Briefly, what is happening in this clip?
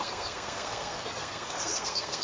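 Shallow river running over rocks: a faint, steady rush of water.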